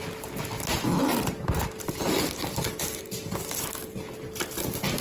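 Clear cellophane wrap on a box of Lindor chocolates crinkling and rustling as the box is handled, with two sharp taps about a half and one and a half seconds in.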